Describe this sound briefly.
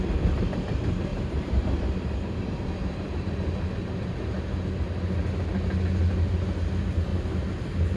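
Freight train cars, centerbeam lumber flatcars and tank cars, rolling past.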